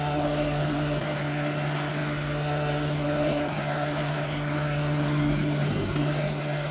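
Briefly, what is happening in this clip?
Pressure washer spraying water onto a tiled milking-parlour floor: a steady hiss of spray over the machine's steady hum.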